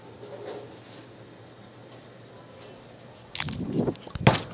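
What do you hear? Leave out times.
Low bowling-alley background.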